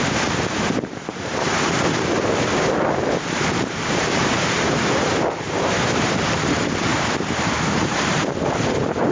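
Wind buffeting the microphone over the rushing, churning water of a departing car ferry's propeller wash around the dock pilings, with short dips where the gusts drop.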